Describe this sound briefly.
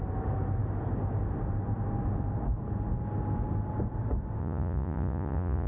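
Car driving along a bridge roadway: steady, loud rumble of road and wind noise.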